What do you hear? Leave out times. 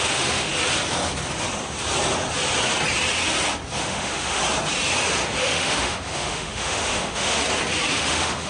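Electric freight locomotive approaching with a steady low hum that builds to a peak as it passes. A long container train follows, rolling by close with continuous rumbling and a string of irregular clacks from the wagon wheels on the rails.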